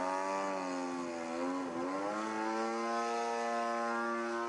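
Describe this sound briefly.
Gasoline engine and propeller of a Hangar 9 Cap 232 80-inch RC aerobatic airplane in flight.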